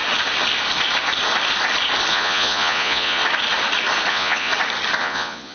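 Congregation applauding: many hands clapping in a dense patter that dies down about five seconds in.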